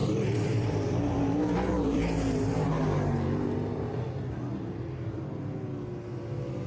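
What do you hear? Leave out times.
Dirt-track race cars' V8 engines running around the oval. The sound swells and fades several times as cars pass close by the fence, with the engine pitch rising and falling on each pass.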